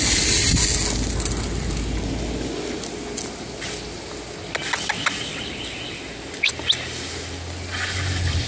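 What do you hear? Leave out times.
Water from a lawn sprinkler hissing.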